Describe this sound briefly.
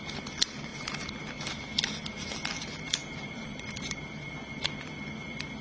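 Origami paper being folded and creased by hand: scattered light crackles and clicks as the paper is bent, tucked and pressed flat, over a faint steady hiss with a thin high tone.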